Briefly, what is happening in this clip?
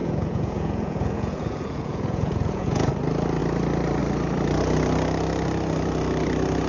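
Megamoto 212 minibike's 212cc single-cylinder four-stroke engine running steadily under throttle on a dirt trail, its pitch rising and falling a little. A few brief sharp noises cut in over the engine.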